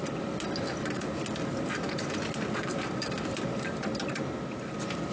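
A metal hand tool clicking and scraping on the brass fitting as the drip-tube adapter is unthreaded from a water heater's T&P relief valve: a quick, irregular run of metallic clicks over a steady background hum.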